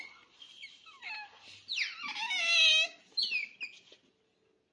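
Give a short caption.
Otter calling: a string of high squeaks that each fall in pitch.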